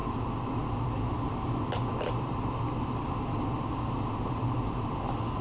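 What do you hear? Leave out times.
Steady low room hum, like a fan or air conditioner, with a few light clicks.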